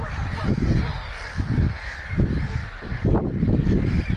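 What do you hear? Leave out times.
Wetland birds calling: short, loud, low sounds come in uneven runs over a steady background of higher chatter.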